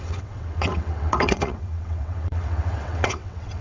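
A few short metallic clicks and clinks, spread through the few seconds, as the washer and nut go back onto the flywheel of a 3.5 HP Briggs & Stratton engine and are tightened.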